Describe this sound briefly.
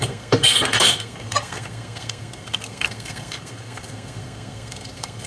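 Scissors snipping through a strip of paper, with paper rustling and small handling clicks.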